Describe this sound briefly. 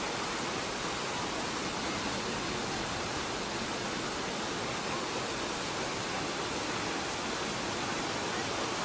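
A river's waterfall pouring over a low rock ledge into a churning pool: a loud, steady, unbroken rush of falling water.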